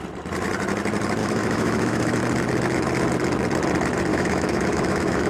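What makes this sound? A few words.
race car engine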